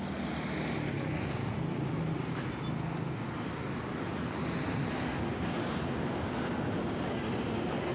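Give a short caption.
Diesel engine of a large coach bus running close by as it pulls up and idles, over passing road traffic.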